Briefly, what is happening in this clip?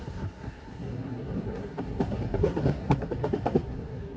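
Heritage steam-hauled passenger train rumbling along, heard from inside a carriage.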